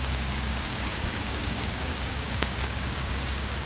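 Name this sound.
hiss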